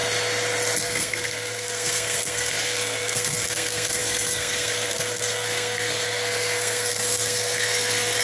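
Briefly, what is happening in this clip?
Vacuum cleaner running steadily through a bristled dusting-brush attachment, with a constant motor hum. It crunches up glitter, beads and sequins, and many short clicks and rattles of the pieces sound over the hum.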